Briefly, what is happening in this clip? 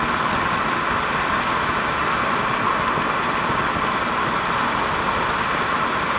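Series II 3800 V6 and Getrag 282 transaxle of a 1988 Fiero heard from underneath while driving.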